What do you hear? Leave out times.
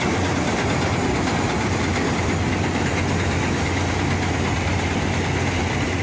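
Gurdial combine harvester harvesting soybean: its diesel engine and threshing machinery run steadily with a strong low hum. The sound slowly grows fainter as the machine moves away.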